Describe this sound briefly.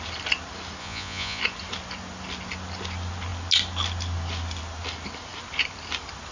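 Close-miked chewing of food, with wet mouth clicks scattered throughout.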